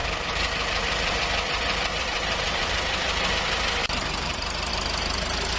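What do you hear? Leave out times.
Engine of an early brass-radiator FIAT truck, just started with the front hand crank, running steadily at idle.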